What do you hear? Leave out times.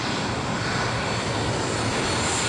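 Twin-engine jet airliner on final approach passing low overhead.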